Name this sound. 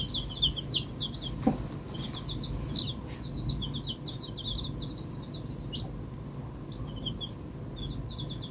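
chicks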